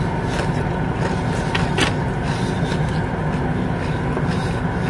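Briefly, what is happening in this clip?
Steady hum of a car's running engine heard inside the cabin.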